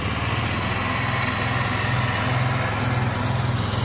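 Ride-on lawn mower engine running steadily as it cuts through long grass, a continuous engine hum.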